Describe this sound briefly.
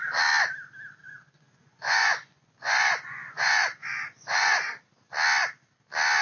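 Crow cawing over and over: four loud caws in quick succession, a short pause.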